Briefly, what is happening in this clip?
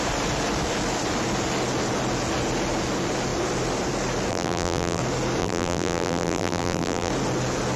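Loud, steady rushing of wind and spray over an open inshore lifeboat under a hovering Sea King helicopter, with a low engine hum underneath.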